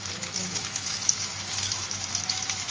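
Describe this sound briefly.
Potato tikkis shallow-frying in hot oil over a low gas flame: a steady sizzle dotted with fine, rapid crackles.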